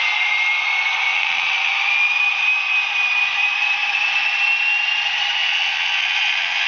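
ESU BR232 model diesel locomotive's DCC sound decoder playing diesel engine sound through its small onboard speaker, thin with little bass, while the model runs along the track. A whine rises slowly in pitch throughout.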